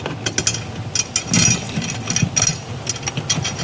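Tension rods being threaded by hand into the lugs of a Ludwig Black Beauty snare drum: irregular light metallic clicks and rattles of the rods and the metal hoop, with a few louder rattles.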